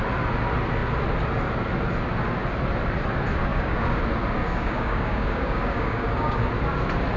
Kaohsiung Station, Taiwan - soundwalk
Toward the station hall, From the station platform